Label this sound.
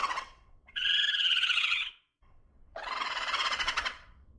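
animal calls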